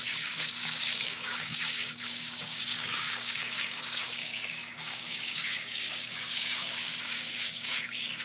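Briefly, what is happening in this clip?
Water from a garden hose splashing onto the water surface and into a manatee's mouth.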